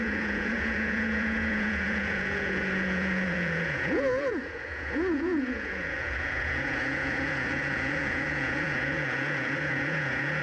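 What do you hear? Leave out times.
Formula 1 car's engine heard from a camera on its bodywork, running at low revs as the car crawls along.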